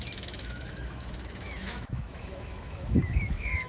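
Outdoor ambience with a few short bird chirps, most of them near the end, over a steady low rumble of wind on the microphone; low thumps of handling or footsteps come in about three seconds in.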